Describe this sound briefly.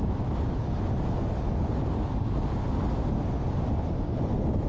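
Steady rumbling wind noise on the microphone, mixed with the road noise of a car driving.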